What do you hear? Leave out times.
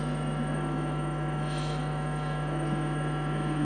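Steady electrical mains hum on the broadcast sound, with faint room noise under it.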